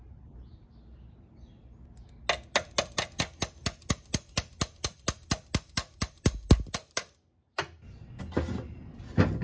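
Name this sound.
ratchet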